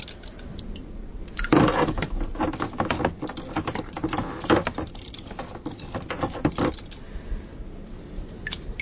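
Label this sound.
metal fasteners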